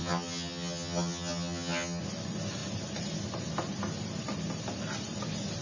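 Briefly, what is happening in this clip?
Minced pork frying in a hot pan with garlic.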